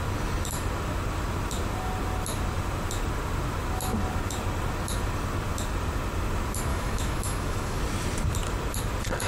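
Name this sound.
computer mouse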